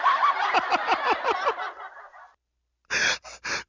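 Laughter with quick falling 'ha-ha' pulses, fading out about two and a half seconds in. After a moment of silence, short breathy bursts of laughter start again near the end.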